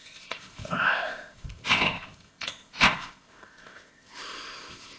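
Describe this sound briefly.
Scattered metallic clinks and knocks of hand tools, wrenches and the like, worked on a car's steering tie rod end.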